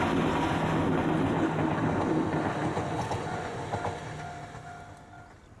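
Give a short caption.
A two-car Ohmi Railway 800-series electric train passing close by, with a steady whine over the running noise.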